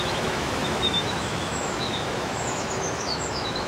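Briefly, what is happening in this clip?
Outdoor ambience: a steady noise bed with small birds chirping and twittering in short high calls.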